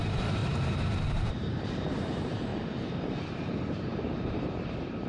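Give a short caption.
F-35 fighter's Pratt & Whitney F135 turbofan running loud.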